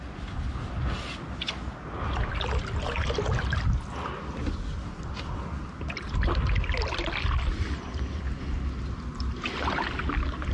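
Canoe paddle strokes in calm water: the blade dips and pulls, and water splashes and trickles off it, about three strokes a few seconds apart, over a low rumble.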